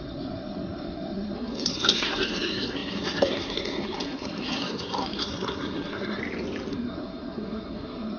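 Fresh green juice poured from a jug into a tall glass jar, splashing and gurgling as the jar fills. It starts about one and a half seconds in and stops about six and a half seconds in.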